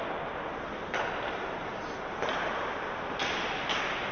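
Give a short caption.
Ice hockey play: about five sharp cracks of sticks and puck on the ice, each trailing off with a short echoing hiss, over steady arena noise.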